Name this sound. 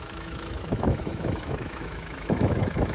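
wind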